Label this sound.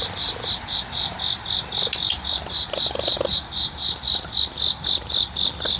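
insect chirping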